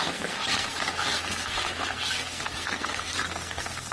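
Irregular light clicking and rattling as a carbon fishing pole is handled and slid over its pole roller, with a faint steady low hum beneath. The clicks thin out near the end.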